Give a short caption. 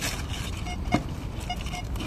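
Metal detector giving many short, irregular beeps of one steady mid pitch as its search coil is swept over the dug hole, signalling a metal target in the soil. Faint rustling in between.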